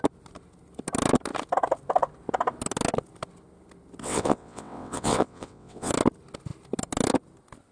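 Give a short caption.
Hammer striking a stitching chisel to punch stitching holes through sheath leather.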